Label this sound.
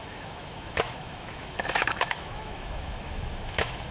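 airsoft rifle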